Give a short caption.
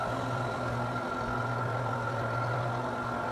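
Floor buffer screening a Brazilian cherry hardwood floor before a recoat: a steady motor hum with a constant high whine, its dust-collection hose attached.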